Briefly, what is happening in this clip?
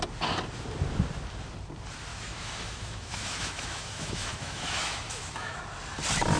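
Sleeping bag and clothing rustling as someone moves about in the back of a car, broken by several sharp clicks and knocks.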